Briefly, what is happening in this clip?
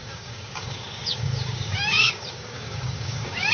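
Lion growling at night.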